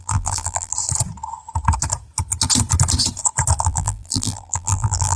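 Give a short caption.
Computer keyboard typing: a quick, irregular run of keystrokes.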